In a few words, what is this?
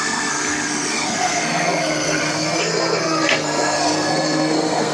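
bulldozer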